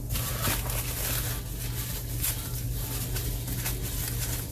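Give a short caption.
Plastic cling wrap crinkling in irregular small crackles as it is rolled and twisted tight around a log of food by gloved hands, with a steady low hum underneath.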